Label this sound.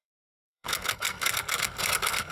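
typing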